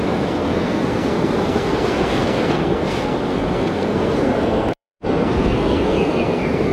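Ocean surf washing on the beach with wind buffeting the microphone, a steady noisy rush; the sound cuts out completely for a moment about four and a half seconds in.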